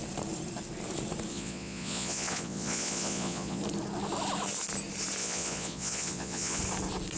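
Footsteps crunching through snow, a string of short crisp crunches at an uneven walking pace.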